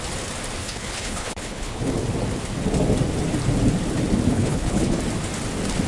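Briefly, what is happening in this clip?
Steady rain with rolling thunder.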